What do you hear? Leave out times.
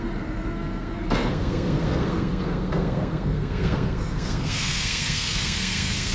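Paris Métro MF 77 train at the platform: a steady multi-tone door warning sounds.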